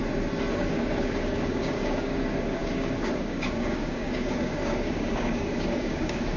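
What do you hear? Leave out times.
Excavator ripper attachment tearing into bluestone rock: a steady heavy mechanical rumble and rattle, with scattered sharp cracks as the rock breaks.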